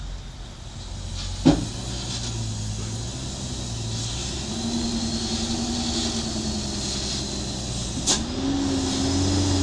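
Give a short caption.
Hino truck's diesel engine running as it comes slowly down a steep dirt track, a low wavering engine note that grows slightly louder as the truck approaches, over a steady hiss.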